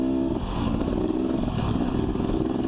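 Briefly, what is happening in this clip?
Off-road motorcycle engine running under way, heard from on the bike itself, its pitch rising and falling again and again with the throttle, over steady ride noise.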